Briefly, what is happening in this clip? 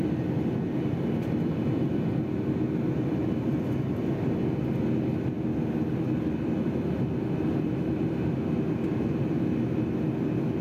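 Steady cabin noise of a jet airliner in flight: its turbofan engines running, heard from a window seat beside the engine. It is a low, even drone with faint steady tones.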